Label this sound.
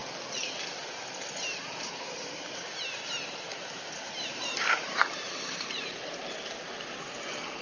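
traffic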